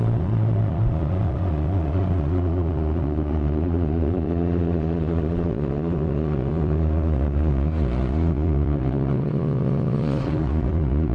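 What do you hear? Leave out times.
A 2019 Yamaha MT-09's inline-three engine running through an Akrapovic carbon full-system exhaust with no dB killer, under light throttle on the road.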